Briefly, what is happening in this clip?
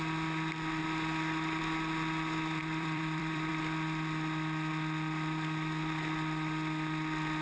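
Multiplex Cularis RC glider's electric motor and propeller running at a steady throttle, a loud constant drone with a higher whine over it, heard from a camera on board the plane, with air rushing past.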